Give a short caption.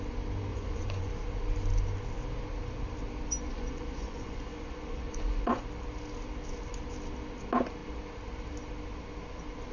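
Carving knife whittling a small basswood figure: a run of faint small cutting and scraping ticks.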